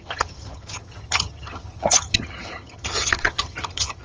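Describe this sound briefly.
Close-miked eating of spicy braised giant abalone and seafood: wet chewing with many short crunching clicks as the firm abalone, bean sprouts and sea squirts are chewed.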